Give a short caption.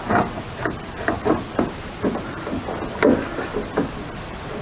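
Irwin one-handed bar clamp being squeezed and set on a wooden deck panel: irregular ratcheting clicks and light knocks.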